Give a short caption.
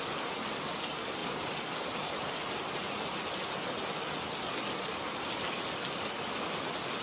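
Steady rain falling: a dense, even hiss that goes on without a break.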